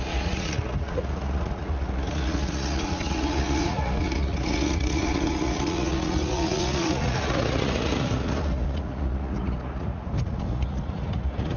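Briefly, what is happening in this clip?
An engine running close by.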